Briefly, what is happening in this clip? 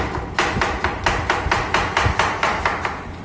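Kitchen knife chopping a carrot into thin strips on a plastic cutting board.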